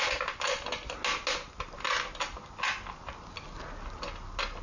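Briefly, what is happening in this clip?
Irregular small clicks and taps of fingers and a small screw against the plastic headlight fairing and its metal mount, as the fairing screw is fished into place and started in its thread by hand.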